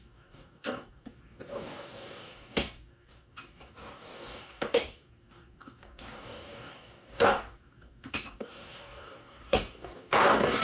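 A utility knife scoring a sheet of Kydex along a metal speed square. There are about five scraping strokes of roughly a second each, each marked by a sharp click, and a louder burst of scraping near the end.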